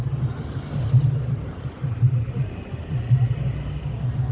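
Engine and road noise of a moving vehicle, heard from inside its cabin: a steady, uneven low rumble.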